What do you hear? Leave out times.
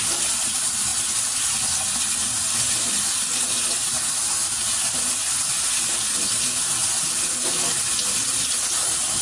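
A tap running steadily into a sink, with a few light knocks, as just-boiled noodles are drained and rinsed.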